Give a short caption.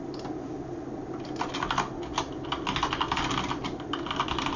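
Typing on a computer keyboard.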